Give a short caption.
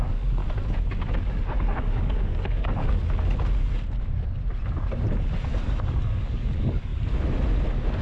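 Mountain bike riding fast over a dry dirt and gravel trail: wind buffets the bike-mounted camera's microphone in a steady low rumble, while the tyres crunch and the bike rattles with many small clicks.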